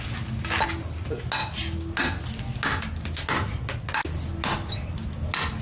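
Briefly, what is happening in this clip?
Hatchet chopping into a standing wooden post.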